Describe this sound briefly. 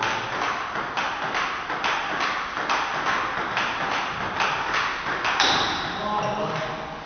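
Table tennis rallies: the ball clicks back and forth off the bats and the table.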